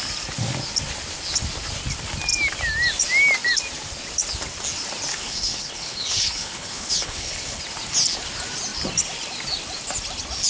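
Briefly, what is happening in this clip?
African bush ambience full of many short, high, falling bird chirps.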